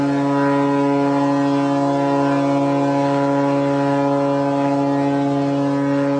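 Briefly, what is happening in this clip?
A large ship runs up onto a beach with a rough, noisy rush of crashing and scraping.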